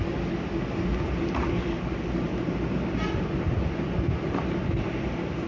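Steady low background hum with a few short sharp clicks, about one and a half and four and a half seconds in, from Hot Wheels plastic-and-card blister packs being handled.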